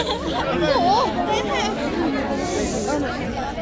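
A crowd chattering, many voices talking over one another at once.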